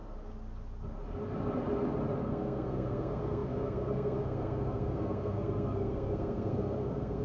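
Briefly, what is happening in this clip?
Narrowboat's diesel engine running under load while the boat reverses, a steady rumble.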